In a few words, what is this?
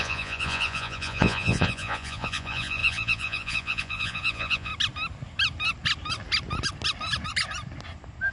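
dog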